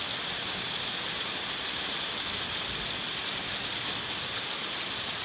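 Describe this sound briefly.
Heavy thunderstorm rain pouring down in a steady, unbroken hiss.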